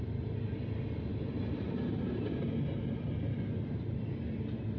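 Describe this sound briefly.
Freight cars of a passing freight train (boxcars and tank cars) rolling by, their steel wheels giving a steady rumble and rattle on the rails, heard from inside a car.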